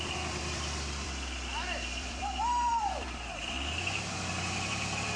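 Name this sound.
truck engine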